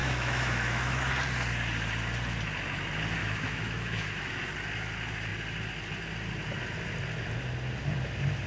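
Land Rover engine running at a low, steady pace while driving a rough off-road track, with a steady hiss over it; the engine note shifts about two and a half seconds in.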